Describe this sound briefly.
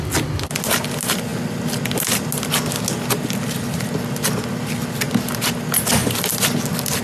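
Slightly sticky white glue slime being kneaded and pulled by hand with Daiso soft clay worked in, giving irregular soft clicks and pops.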